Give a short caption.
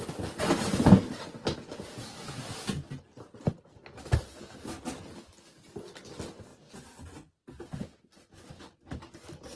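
Cardboard shipping box and its packaging handled and rummaged through.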